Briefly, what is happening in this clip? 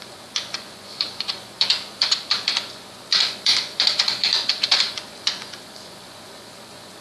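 Typing on a computer keyboard.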